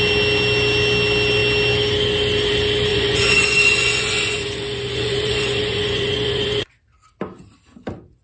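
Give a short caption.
Table saw running with a steady hum, cutting small wooden pieces held in a jig on a crosscut sled to square their ends.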